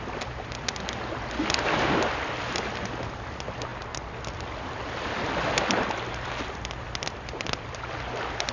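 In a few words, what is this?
campfire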